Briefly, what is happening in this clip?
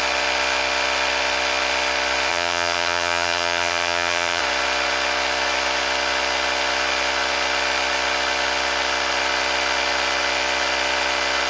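AUTOOMMO cordless tire inflator's small electric compressor running steadily under load, pumping up a flat motorcycle front tire.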